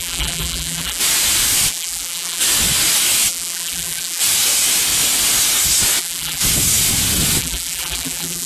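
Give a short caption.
Steam hissing loudly from the open cylinder drain cocks of The Bug, a small 15-inch-gauge steam locomotive.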